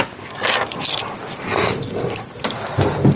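A scatter of sharp clinks and a short rattle of small hard objects being handled, with a brief rustle in the middle; a man starts to speak at the very end.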